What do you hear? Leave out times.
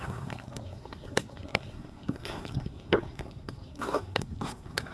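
Chicken in coconut milk curry simmering in a metal wok.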